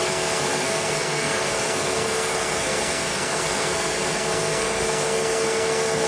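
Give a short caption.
Cessna aircraft combustion heater's blower fan running steadily in its post-purge blow-through after the burner is shut off: an even whirring with a steady hum.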